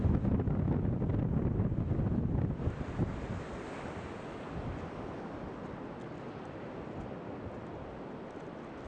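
Wind buffeting the microphone, heavy for about the first three seconds, over a steady hiss of surf breaking on a sandy beach.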